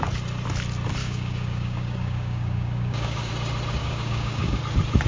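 A car engine idling with a steady low hum, then a run of sharp crackles and pops near the end.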